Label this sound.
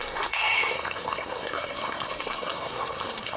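ladle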